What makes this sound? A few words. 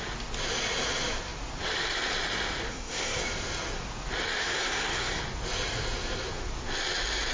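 breathing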